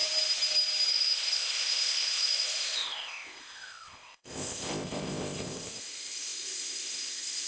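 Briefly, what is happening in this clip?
Electric ULV fogger's blower motor running with a steady whine and hiss.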